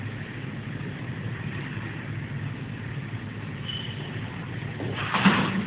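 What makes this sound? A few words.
room tone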